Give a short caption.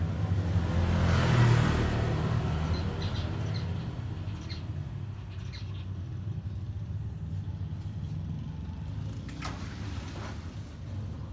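Steady low traffic rumble.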